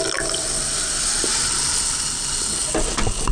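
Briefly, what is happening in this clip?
A red, bubbly drink poured from above into a glass.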